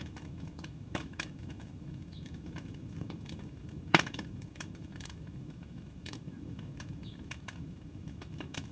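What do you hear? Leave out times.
Outdoor ambience.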